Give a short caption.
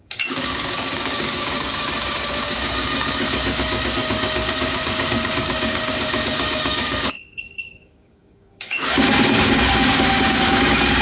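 Small electric motor and plastic gearbox of a dancing gorilla toy, overdriven from a bench DC power supply at 10 to 25 volts, whirring and rattling as it swings the toy's arms.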